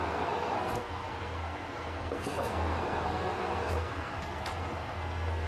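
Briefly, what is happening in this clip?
Miele S8 UniQ canister vacuum cleaner running: a steady rushing of air over a low hum that swells and eases as the hose's end fitting is held at and moved around the suction inlet. Several sharp plastic clicks come from the fitting being handled.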